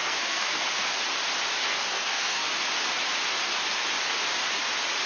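Steady rushing noise with no change in level or pitch.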